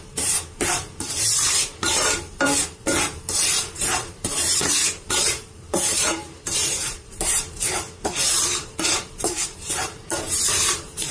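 Wooden spatula scraping and stirring semolina as it roasts in ghee in a nonstick frying pan: quick repeated scraping strokes, about two to three a second, stopping near the end.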